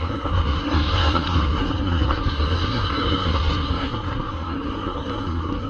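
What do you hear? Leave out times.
Dirt bike engine running while being ridden on a trail.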